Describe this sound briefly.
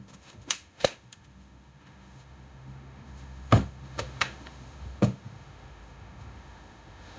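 Irregular clicks, taps and knocks of a Stihl HT-KM pole pruner's metal shaft and plastic gear head being handled and fitted together on a wooden workbench.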